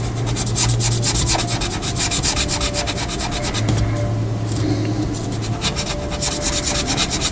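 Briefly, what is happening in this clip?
Felt-tip marker rubbing back and forth on paper, colouring in a large area.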